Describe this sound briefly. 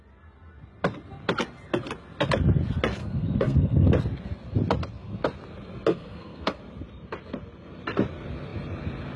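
A hard object jabbed and scraped against a car's painted metal body, gouging the paint.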